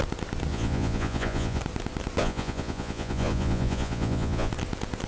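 Crackling rustle of fingers working a foam windscreen back onto a small clip-on microphone wrapped in paper tape, with a few sharp clicks about a second apart.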